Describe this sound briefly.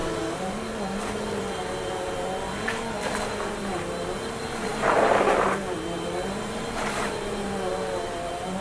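Upright vacuum cleaner running on carpet, its motor pitch wavering with each push-and-pull stroke, with two brief louder surges.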